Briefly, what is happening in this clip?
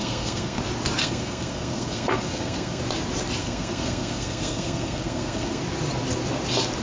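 Pens scratching on paper as notes are written at a table, in short scattered strokes over a steady low room hum.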